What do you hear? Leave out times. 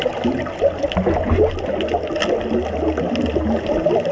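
Underwater sound picked up by a camera submerged in open water.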